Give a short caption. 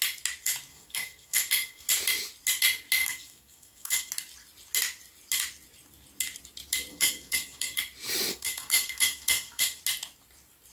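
A spoon stirring and scraping a thick, creamy hair-mask mixture in a small ceramic bowl: quick clicks and scrapes against the bowl.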